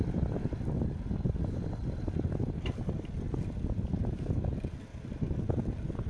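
Wind noise on the microphone of a camera carried on a moving bicycle: a steady low rumbling rush that dips briefly about five seconds in.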